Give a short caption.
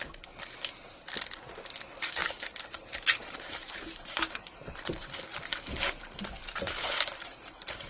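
Foil wrapper of a Topps Chrome trading-card pack crinkling and being torn open by hand, in a run of irregular short crackly rustles.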